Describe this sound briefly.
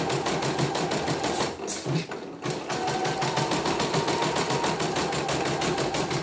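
CNY computerized embroidery machine stitching a design at speed during a test run after servicing, a rapid, even needle clatter.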